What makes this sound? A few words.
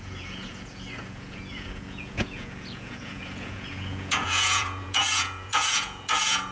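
griddle scraper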